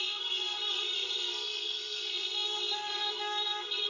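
Several car horns of different pitches blaring together without a break, a vehicle caravan honking in protest. About halfway through, one horn adds repeated short toots over the held blare.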